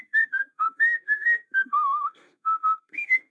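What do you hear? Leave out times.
A person whistling a tune: a quick run of short notes with a few slides between them, ending in one long note held with a vibrato.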